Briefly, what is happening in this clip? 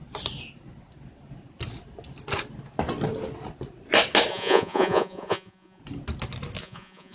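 Handling noise.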